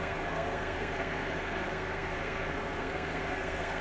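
Forklift engine idling steadily under a load of stacked sacks.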